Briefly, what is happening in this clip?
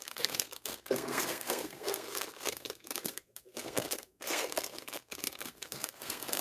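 Clear plastic packaging bags, tissue paper and a cardboard box crinkling and rustling as they are handled by hand while packing a shipping box, in irregular bursts with short pauses.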